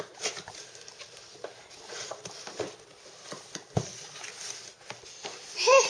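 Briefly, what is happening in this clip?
Scattered clicks, taps and rustles of plastic play-kitchen parts and cardboard packaging being handled.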